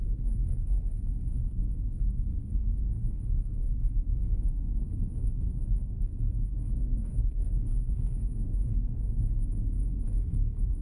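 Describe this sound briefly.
Car cabin noise while driving: a steady low rumble of engine and tyres on the road. There is one brief tick a little past the two-thirds mark.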